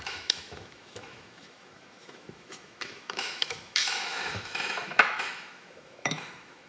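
Plastic screw cap twisted off a pear-juice bottle with a few small clicks, then juice poured from the bottle into a glass about four seconds in, followed by a sharp knock and a duller thump.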